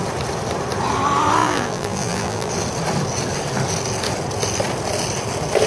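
Two-wheeled caster board rolling on asphalt: a steady rough rolling noise with scattered light clicks, and a sharp knock near the end.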